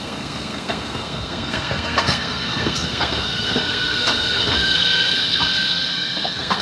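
Okayama Electric Tramway 9200-type tram passing slowly at close range, with a steady high-pitched squeal that swells about five seconds in and scattered sharp clicks of the wheels over the rails.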